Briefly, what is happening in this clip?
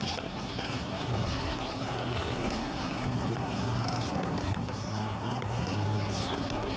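A large cliff swallow colony calling continuously: a dense chatter of many short overlapping calls.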